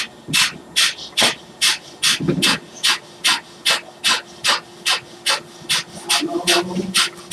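Kapalbhati breathing: a man's rapid, forceful exhalations through the nose, each a short sharp puff of air, evenly paced at about two and a half a second.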